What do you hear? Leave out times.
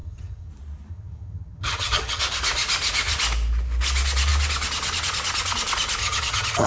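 A gravity-feed air spray gun hissing as it sprays a grey coat onto a 3D-printed part.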